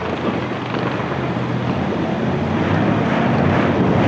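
Mega truck's engine running hard as the truck drives across a dirt and mud course, getting louder near the end.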